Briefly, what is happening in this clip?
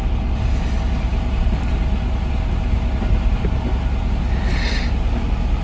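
Pickup truck engine and tyres rumbling steadily while driving slowly on a dirt track, heard from the cab.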